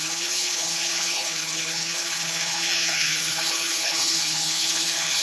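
A small engine running continuously at a steady high speed, its pitch wavering only slightly.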